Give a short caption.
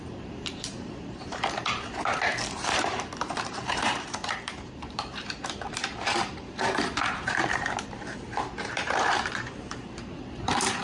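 Hands unpacking the knife's accessories: a black plastic belt clip and other package contents picked up, handled and set down on a cutting mat, making irregular clusters of short clicks, taps and rustles.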